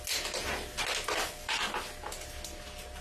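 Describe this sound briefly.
Clear plastic crinkling and being handled, a string of short crackles and clicks.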